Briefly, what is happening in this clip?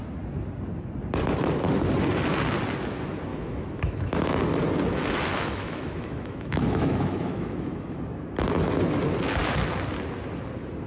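Aerial fireworks display.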